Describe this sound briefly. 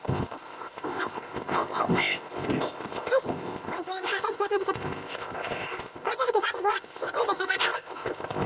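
Short bursts of laughter and strained voices, with snow crunching and clothing rustling as two people heave at a snowmobile bogged in deep powder.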